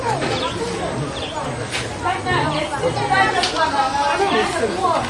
village close activity voices steps with soft distant traffic Uganda, Africa
steps, Africa, activity, village, close, voices, Uganda